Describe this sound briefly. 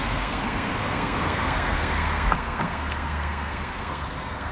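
Road traffic.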